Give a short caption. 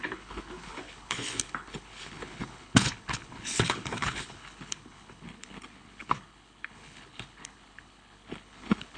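Detergent packaging handled on a worktop: plastic and cardboard crinkling and rustling with scattered clicks and knocks, in several bouts.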